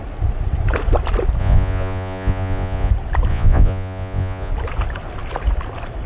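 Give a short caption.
Stream water running around a wading angler's legs, with small splashes and handling clicks as a trout is unhooked in a landing net.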